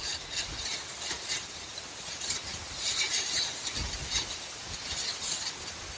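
Light clicks and clinks at an irregular pace over a low, gusting rumble of wind.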